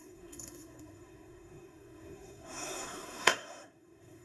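Light handling of crockery on a table: a brief rustle, then a single sharp clink of a ceramic dish about three and a half seconds in, over a steady low hum.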